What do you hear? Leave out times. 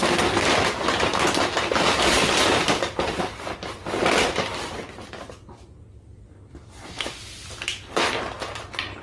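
Paper takeout bag rustling and crinkling in bursts as food containers are pulled out of it and set down on a counter, with light clicks and knocks.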